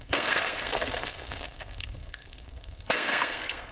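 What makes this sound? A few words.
rifle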